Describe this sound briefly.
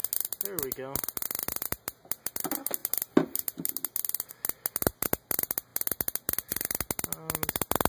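High-voltage arcing from a Cockcroft-Walton voltage multiplier driven by a flyback plasma-globe driver: a rapid, irregular crackle of snapping sparks.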